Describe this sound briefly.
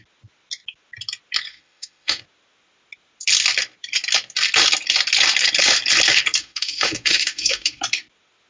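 Cardboard trading-card box and foil card packs being handled, crinkled and torn open.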